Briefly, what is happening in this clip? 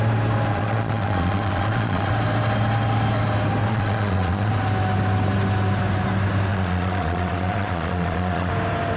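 Monster-truck tour vehicle's engine and drivetrain running steadily under way, heard from the open-sided passenger deck: a loud low drone with a thin whine that wavers slightly in pitch.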